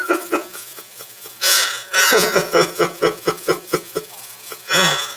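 A man laughing close to the microphone: runs of short chuckles that fade out, with a breathy outbreath about one and a half seconds in and a last voiced breath near the end.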